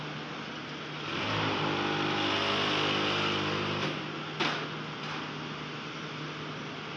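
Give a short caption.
Columbia fly ash brick-making press running through its moulding cycle.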